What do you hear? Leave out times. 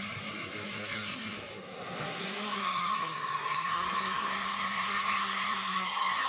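Drift-car engines revving up and down in repeated surges during stationary burnouts, with the rear tyres squealing as they spin, in two long stretches.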